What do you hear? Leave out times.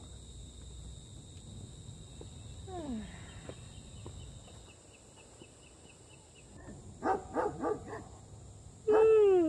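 A dog barking in irregular bursts of quick barks.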